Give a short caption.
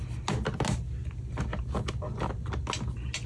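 Irregular clicks, taps and short scratchy rustles of paper-crafting supplies being handled: paper pieces and ink pads at work on a tabletop.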